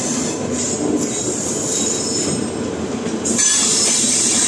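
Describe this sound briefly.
Two passenger trains running side by side on parallel tracks, heard from one of the moving coaches: a steady rumble of steel wheels on rail with a high screeching hiss from the wheels.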